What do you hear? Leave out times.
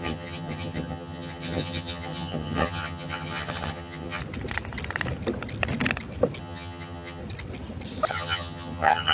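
Striated heron chicks in the nest giving rapid ticking begging calls, with scattered soft knocks and rustles of nest twigs as the adult heron shifts over them.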